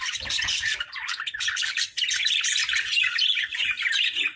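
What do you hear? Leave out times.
A flock of budgerigars chirping and warbling in a dense, continuous chatter.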